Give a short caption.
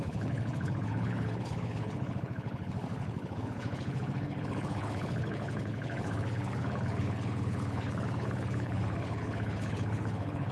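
Motorcycle engine running steadily under load on a rough off-road climb, easing off briefly a couple of times.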